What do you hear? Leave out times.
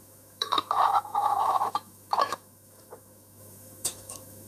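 Scattered clinks and knocks of small glass jars and a stainless steel wire basket being handled.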